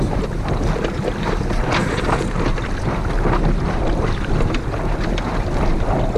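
Wind buffeting the microphone over water rushing and splashing along the hull of a small sailboat under sail, a steady noise.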